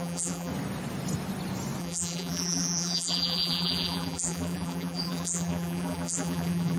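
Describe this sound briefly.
Looping bird-chirp ambience track.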